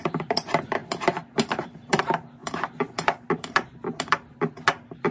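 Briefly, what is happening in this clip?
Kitchen knife chopping hot dogs on a plate.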